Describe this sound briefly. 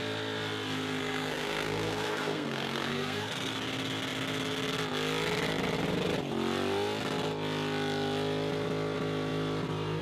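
A car's engine held at high revs through a long tyre-smoking burnout.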